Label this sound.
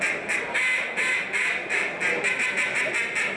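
duck call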